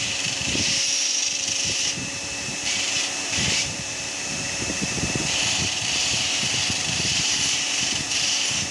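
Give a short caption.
Belt grinder running with a steady motor hum while a knife is pressed against the moving sanding belt in repeated passes.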